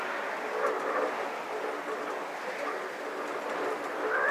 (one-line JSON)
{"title": "Unnamed Road, Nozakigō, Ojika, Kitamatsuura, Nagasaki, Japan - Whistling Fence at the Onset of a Typhoon", "date": "2019-10-23 12:30:00", "description": "Nozaki Jima is uninhabited so the fences once used to keep wild boar away from the crops are not maintained and many lie rusted and twisted from the wind and rain. This was recorded at the onset of a typhoon so the wind was especially strong.", "latitude": "33.19", "longitude": "129.13", "altitude": "36", "timezone": "Asia/Tokyo"}